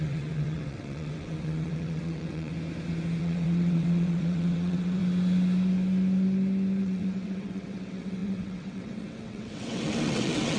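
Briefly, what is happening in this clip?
Boeing 777-300ER's GE90 jet engines running at low power during pushback and start: a steady drone with a strong hum.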